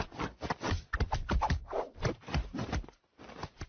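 Quick, irregular knocking and rattling of a wooden whack-a-mole cat toy as a kitten bats at it, dying down after about three seconds.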